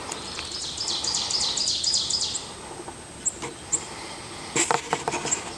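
A small bird's fast, high trill of about eight notes a second, lasting nearly two seconds. Around five seconds in comes a cluster of sharp clicks and knocks.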